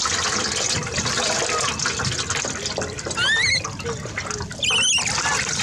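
Water poured from a plastic dipper splashes over a baby monkey into a metal basin. Twice, about three and a half and five seconds in, the baby monkey gives a short, high-pitched, wavering squeal.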